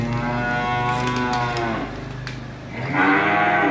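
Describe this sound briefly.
Cattle mooing: two long calls.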